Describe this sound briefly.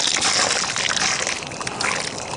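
Large perforated skimmer scooping half-boiled rice out of a pot of hot water.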